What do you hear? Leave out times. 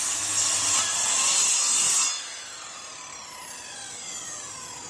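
Prescott PT0823505 corded electric circular saw cutting through a thick wooden beam, its loudness shifting as the blade bites and eases.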